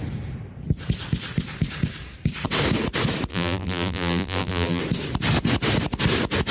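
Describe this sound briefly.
Aerial fireworks going off.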